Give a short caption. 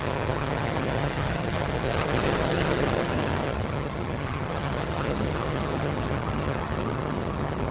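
Ocean surf breaking and washing up a sand beach.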